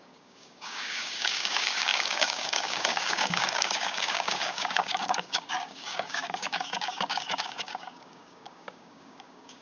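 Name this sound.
whisking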